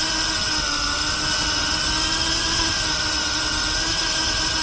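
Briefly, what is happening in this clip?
BetaFPV Pavo360 FPV drone's motors and propellers buzzing steadily in flight: one high, whining tone whose pitch wavers a little up and down as the throttle shifts.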